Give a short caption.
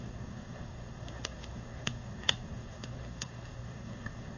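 About a dozen small, sharp clicks and taps at irregular intervals against near silence: a small Phillips screwdriver and fingers working the screws of the lower bearing block back into the frame of a Blade 450 X RC helicopter.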